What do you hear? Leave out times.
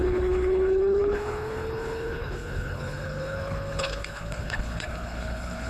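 Zipline trolley pulleys whining along the steel cable.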